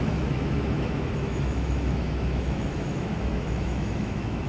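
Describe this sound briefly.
Steady low vehicle rumble with a faint engine hum underneath.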